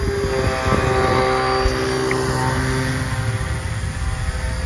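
Foam board RC model airplane's motor and propeller buzzing in flight, getting louder as the plane passes close overhead about a second in and then fading as it flies away.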